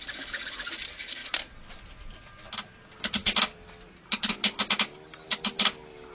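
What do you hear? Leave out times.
Hand tools cutting wood: long stretches of rough scraping and rasping strokes from a hand plane and a handsaw working the board.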